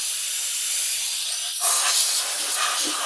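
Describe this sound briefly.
Aerosol can of brake cleaner spraying with a steady hiss onto the brake master cylinder and linkage.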